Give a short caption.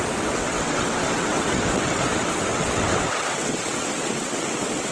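Whitewater river rapid rushing loudly and steadily, an even roar of churning water.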